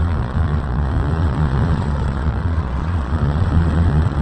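A car in motion: a steady low rumble of engine and road noise.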